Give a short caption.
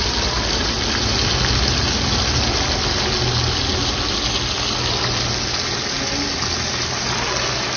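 Beef steaks marinated in mustard and seasonings sizzling steadily as they fry in oil in a nonstick pan.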